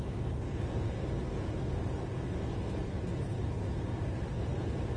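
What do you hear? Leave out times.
Steady low rumble of a semi-truck, heard inside the cab.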